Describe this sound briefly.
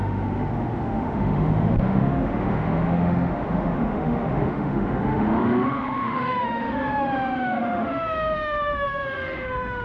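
Police motorcycle's mechanical siren wailing, its pitch winding up and falling away in long slow glides, over a low engine rumble.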